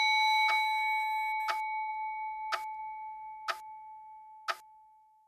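Cuckoo clock ticking about once a second. Over it, the ringing of a bell chime fades away and dies out about four and a half seconds in.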